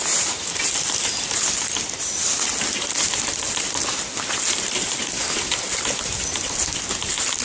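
Wild birds calling, among them a dove cooing, over light rustling.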